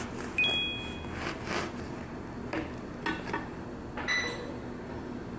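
A serrated bread knife sawing through a sesame bagel on a wooden cutting board, with a bright ringing ping about half a second in. Then sharp knocks as the knife and bagel halves are set down on the board, and a second short ringing clink near the end.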